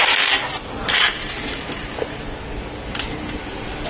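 Plastic LEGO Technic pieces clicking and clattering in the hands as they are picked up and fitted together: a quick cluster of clicks at the start, another about a second in, then a few light ticks.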